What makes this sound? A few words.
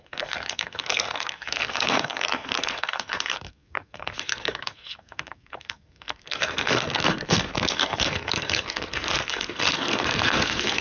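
snack packaging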